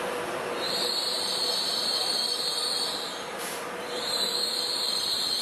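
Trenitalia ETR104 'Pop' electric regional train moving slowly along the platform: steady running noise with a high-pitched whine that drops out briefly twice.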